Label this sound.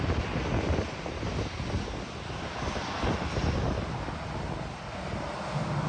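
jet engine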